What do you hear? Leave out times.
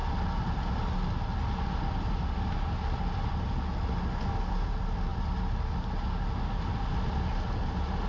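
Steady wind rush over a bicycle-mounted camera's microphone at about 48 km/h, mixed with road-bike tyres rolling on asphalt.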